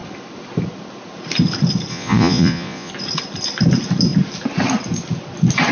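Dogs vocalising in rough play with a kitten: short bouts of low play-growling and grumbling, starting about a second in, mixed with quick scuffling clicks.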